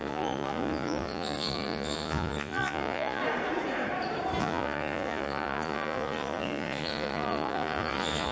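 Basketball game in a gym: a basketball bouncing on the hardwood and sneakers squeaking on the court over steady crowd and bench chatter.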